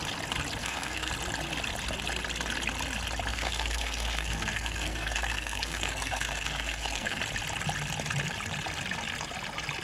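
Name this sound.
stream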